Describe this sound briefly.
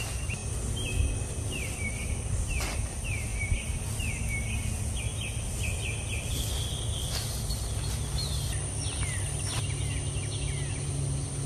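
Outdoor birdsong and insects: a bird sings repeated runs of quick falling chirps over a steady high insect drone and a steady low hum.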